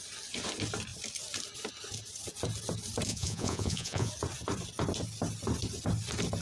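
Whiteboard being wiped clean with a hand-held eraser in quick repeated rubbing strokes, busier in the second half.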